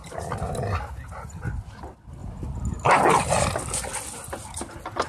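Huskies wrestling in rough play, barking and vocalizing, with the loudest outburst about three seconds in.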